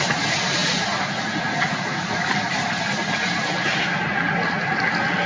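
Steady background noise with a low engine-like hum running evenly underneath.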